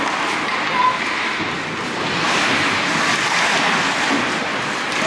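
Ice hockey rink ambience during play: a steady, fairly loud hiss of noise with no distinct events.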